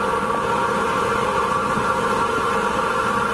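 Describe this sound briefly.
Steady drone of a boat's engine heard from on board while under way, a constant hum of several tones.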